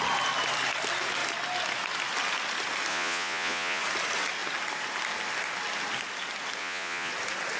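A large audience applauding steadily, a dense patter of many hands clapping that eases off slowly.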